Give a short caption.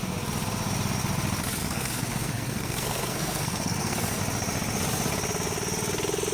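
Off-road modified lawn tractor engines running hard as the tractors drive through deep mud.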